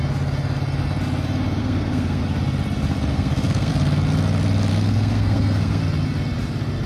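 GAZ 66 truck's engine labouring as the truck crawls over rough ground. It revs up and grows louder about four seconds in, then eases off again near the end.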